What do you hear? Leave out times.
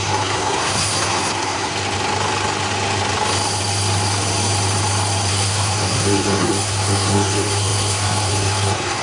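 Myford ML7 lathe running steadily, motor and gearing humming as it takes a light skimming cut along a test bar to check for a turning taper after the bed twist has been adjusted out.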